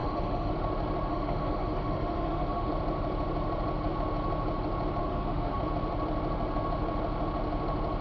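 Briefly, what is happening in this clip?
2006 Hino J08E inline-six diesel engine idling steadily in the truck, with a constant high whine over the running.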